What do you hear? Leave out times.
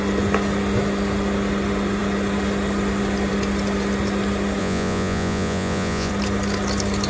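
A steady machine hum runs throughout.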